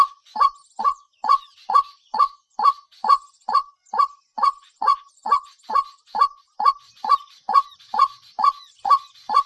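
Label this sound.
bird call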